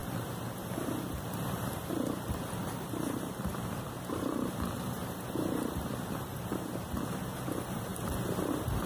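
Domestic cat purring faintly, swelling and easing about once a second.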